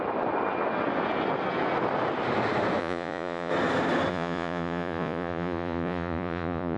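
Boeing 737-800's twin CFM56-7B turbofan engines at takeoff thrust as the jet climbs out overhead: a loud roar with a thin high whine over it, swelling to its peak about halfway through and beginning to fade near the end.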